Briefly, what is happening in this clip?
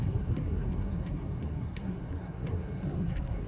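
Inside a car's cabin.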